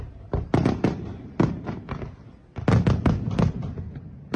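Aerial firework shells bursting in rapid succession: well over a dozen sharp bangs, each trailing off briefly, with dense clusters about a second in and again around three seconds in.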